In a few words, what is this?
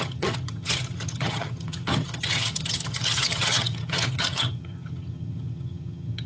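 plastic wrapping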